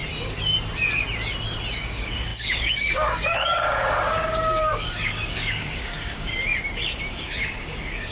SOnidos de un amanecer en la Calera.
26 May 2013, ~05:00